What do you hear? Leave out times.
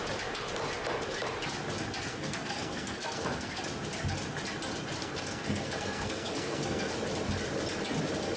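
A wood lathe spins a wooden spinning-top blank while a hand-held turning chisel cuts into it: a steady scraping rush of the tool on the turning wood.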